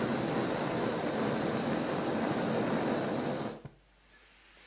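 Hand-held gas blowtorch on a screw-on cylinder burning with a steady hiss as its flame heats a copper solder-ring elbow fitting until the solder melts around the joint; the torch is shut off just under four seconds in and the hiss stops abruptly.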